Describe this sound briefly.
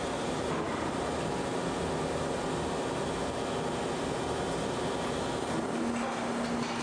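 Steady, loud din of die-casting plant machinery, with a few sharp clanks of metal castings being handled at the press.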